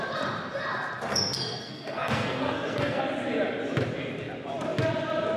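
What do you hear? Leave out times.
Basketball game in a gym hall: players' indistinct shouts and calls, with a basketball bouncing on the hardwood court, all echoing in the hall.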